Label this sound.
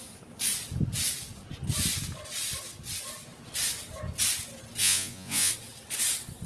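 broom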